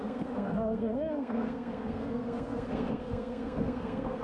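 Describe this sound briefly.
Honeybees from an open hive buzzing in a steady drone right around the microphone, single bees passing close. The colony is defensive and stinging the beekeeper.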